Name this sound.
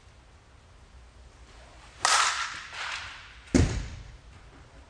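softball bat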